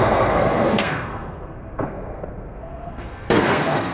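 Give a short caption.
Skateboard wheels rolling loudly over rough asphalt.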